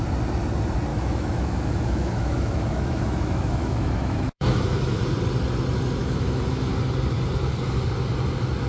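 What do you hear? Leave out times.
Combine harvester running steadily: a continuous diesel engine and machinery drone with a low hum.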